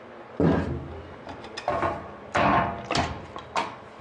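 Four sharp knocks and clacks as a wooden block is shifted on a workbench and a locking-pliers clamp is released from a thin aluminium aileron spar, the first about half a second in.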